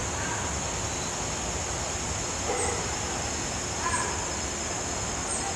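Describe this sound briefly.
Steady high-pitched drone of insects singing, with scattered faint short chirps and a low background rumble.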